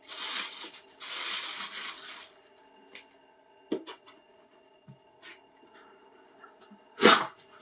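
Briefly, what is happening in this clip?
Tissue paper crinkling and rustling in long crackling stretches as a sneaker is unwrapped from a cardboard shoebox. Later, a few short knocks and handling sounds as the shoe and box are moved about.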